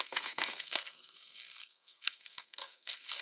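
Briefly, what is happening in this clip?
Paper instant-oatmeal packet being torn open and crinkled by hand: a run of quick crackles and rustles.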